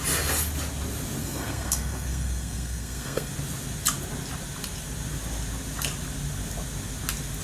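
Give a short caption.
Eating at a table: chopsticks and a spoon clicking irregularly against ceramic bowls and a pot, with chewing in between.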